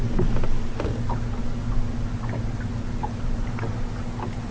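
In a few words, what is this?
trolling motor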